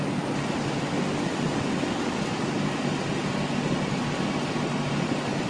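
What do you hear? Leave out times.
Cessna 172's four-cylinder piston engine and propeller running steadily, heard from inside the cockpit on final approach.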